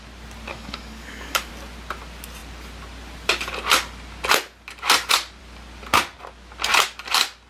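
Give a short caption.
Hard plastic clicks and clacks from a Nerf blaster's mechanism being worked over and over without darts, sharp and quick, often several in a row with short pauses between runs.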